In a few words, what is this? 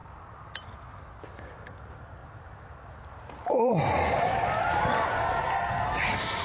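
golf putt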